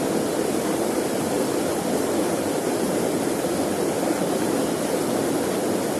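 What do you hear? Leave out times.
Mountain river rushing over boulders in a small cascade: a steady, unbroken roar of white water.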